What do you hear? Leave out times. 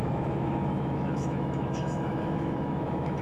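A Solaris Urbino 12 city bus's DAF PR183 diesel engine and ZF six-speed automatic gearbox, heard from inside, pulling away and accelerating.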